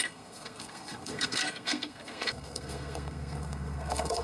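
Scattered clicks and knocks from parts being handled, then a steady low hum that starts a little past halfway.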